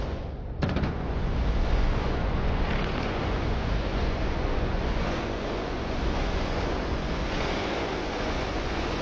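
A large football crowd roaring, heard as a dense, steady rush of noise that cuts in suddenly about half a second in.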